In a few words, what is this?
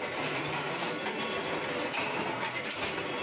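power press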